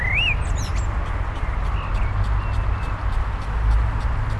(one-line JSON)
{"title": "botanischer garten, Berlin, Germany - blackbird", "date": "2013-05-16 11:49:00", "description": "sounds of irrigation, traffic noise, blackbird, drops of water", "latitude": "52.45", "longitude": "13.31", "altitude": "46", "timezone": "Europe/Berlin"}